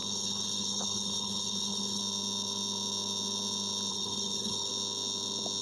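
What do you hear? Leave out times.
Steady electrical hum made of several even tones.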